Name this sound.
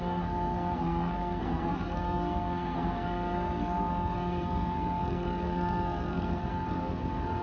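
engine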